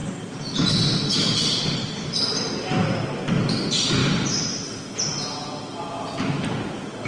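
Basketball being dribbled on a hardwood gym floor, with sneakers squeaking several times in short high squeals as players cut and shuffle on defence.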